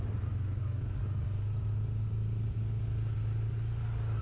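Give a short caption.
A vehicle engine running steadily on the move: a loud, even low hum whose pitch drifts slightly up and down.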